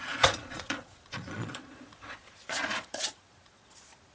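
Metal handling on a lathe: the cast-iron cylinder being worked free of the four-jaw chuck, with a knock about half a second in, then scraping and rubbing of metal on metal and two short scrapes about three seconds in.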